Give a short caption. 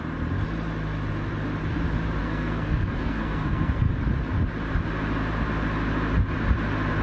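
Toyota Camry hybrid driving with steady road and tyre noise.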